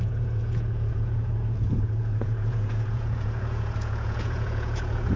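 A vehicle engine idling as a steady low hum, with a few faint knocks.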